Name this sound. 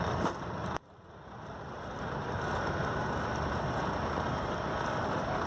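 cricket bat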